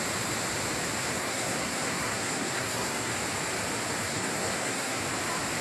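Tall waterfall plunging down a rock cliff into a boulder-filled pool: a steady, unbroken rush of falling water.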